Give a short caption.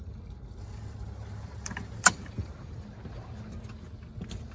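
Steady low rumble with a few sharp knocks and clicks scattered through it, from fishing line and gear being handled at a boat among tree branches.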